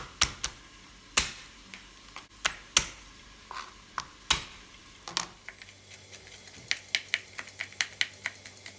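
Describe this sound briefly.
Knife chopping garlic on a plastic cutting board, in quick runs of sharp strikes with short pauses.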